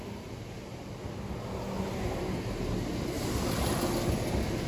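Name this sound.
train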